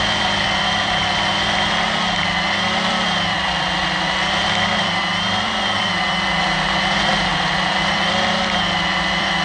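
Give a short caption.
Blade 350 QX quadcopter's four brushless electric motors and propellers whining steadily in flight, heard from the camera it carries. The pitch wavers slightly as the motors adjust their speed.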